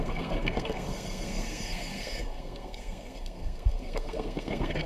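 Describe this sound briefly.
A scuba diver breathing through a regulator underwater, heard through the camera housing: a hissing inhale.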